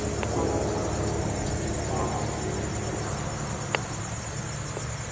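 Steady, high-pitched insect chirring, typical of crickets in a marsh, over a low background rumble, with a couple of faint clicks.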